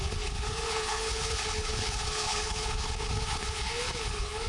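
DJI Spark mini quadcopter's propellers whining at a steady pitch just after a palm launch, the pitch wavering briefly near the end.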